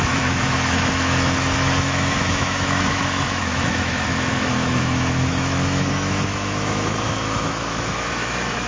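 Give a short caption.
Motorcycle engine running while riding, with wind and road noise.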